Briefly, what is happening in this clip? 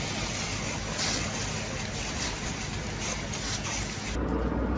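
A fire hose's water jet hisses against a burning house.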